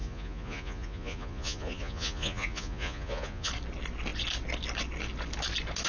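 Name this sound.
eating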